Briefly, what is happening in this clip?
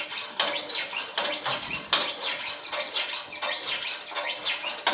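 Manual hydraulic hand stacker being pumped to raise its forks.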